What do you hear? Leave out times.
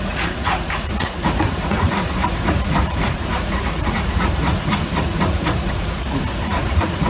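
Steel chisel scraping and prying old mahogany veneer off a wooden chest rail in runs of quick, short strokes, the veneer flaking away.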